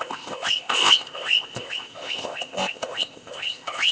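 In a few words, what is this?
guinea pig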